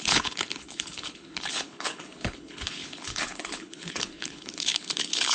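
Crinkling and tearing of the wrapping on a box and packs of baseball cards being torn open by hand, with a couple of soft taps about halfway through.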